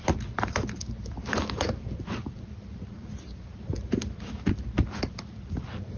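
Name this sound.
clinking objects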